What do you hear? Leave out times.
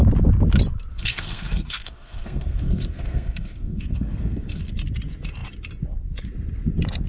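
Climbing gear clinking.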